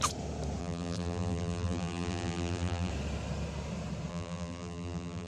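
Low rumble of a distant engine, swelling for a few seconds and easing off, with two sharp clicks close together near the start.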